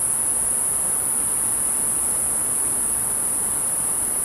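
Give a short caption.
Cicada singing.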